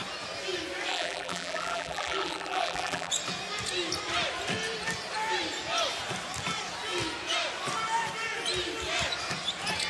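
Live sound of a basketball game on a hardwood court: a ball being dribbled, with many short, high chirps of sneakers squeaking on the floor over steady crowd noise.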